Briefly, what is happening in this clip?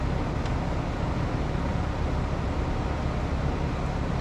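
Scattered metallic clinks and rattles of a wrench against the steel gathering chains and row-unit parts of a John Deere corn head as the chain tensioner is worked loose, over a steady low hum.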